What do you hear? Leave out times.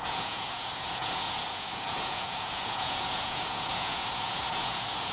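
Gravity-feed paint spray gun spraying paint with a loud, steady hiss of compressed air.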